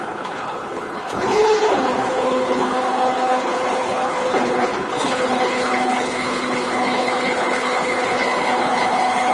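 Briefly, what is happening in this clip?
Autolift electric forklift running: a steady, pitched motor whine, with gliding whines that rise and fall several times as it manoeuvres.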